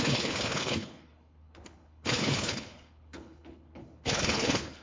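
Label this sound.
impact wrench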